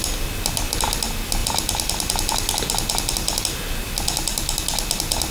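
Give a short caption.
A computer mouse button clicked rapidly over and over, in several long runs broken by short pauses.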